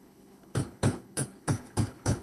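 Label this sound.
hammer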